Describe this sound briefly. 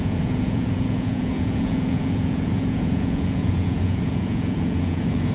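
Steady engine and road noise heard from inside the cabin of a moving vehicle, a low even hum with no sudden events.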